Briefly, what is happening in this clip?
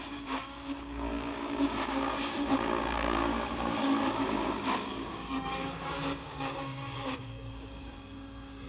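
Goblin Kraken 580 electric RC helicopter in flight.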